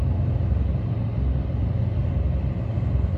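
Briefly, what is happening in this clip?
Diesel engines of squid-fishing boats heading out to sea, a steady low rumble.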